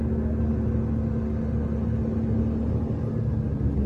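A small boat's outboard motor running at a steady cruising speed, with a steady even hum.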